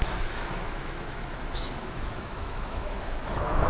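Concept2 indoor rower's air-resistance flywheel whirring as it spins through a slow stroke, at about 14 strokes a minute. The whoosh swells again near the end with the next pull.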